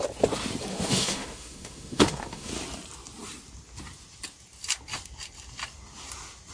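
Gusty wind with scattered small clicks, knocks and rustles, the sharpest knock about one and a half seconds in.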